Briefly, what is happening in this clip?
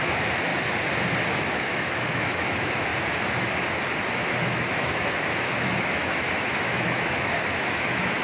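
Hexagonal wire mesh machine running at a steady production pace: a dense, even mechanical rush of noise with a faint low pulsing rhythm underneath.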